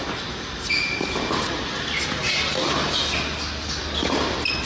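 Tennis rally: a ball struck by rackets and bouncing on a hard court, sharp pops about every second and a half, the loudest a little before the middle.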